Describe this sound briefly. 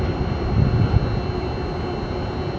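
Alstom Citadis tram standing with a steady hum.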